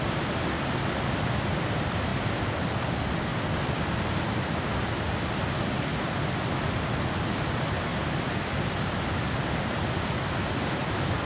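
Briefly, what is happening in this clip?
Steady rushing outdoor noise with no distinct events.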